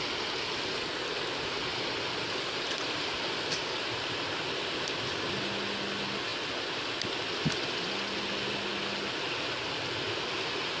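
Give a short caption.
Steady rushing of flowing water.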